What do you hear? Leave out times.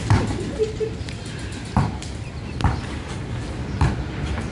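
Basketball bouncing on a hard court.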